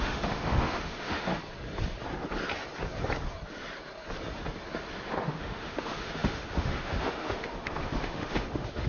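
Mountain bike descending a rough, muddy forest trail: tyres rolling over dirt and roots with a constant rattle and clatter from the bike, struck through with knocks over bumps, heaviest right at the start.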